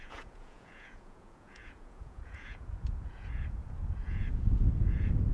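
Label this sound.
duck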